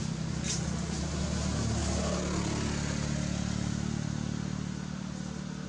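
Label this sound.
engine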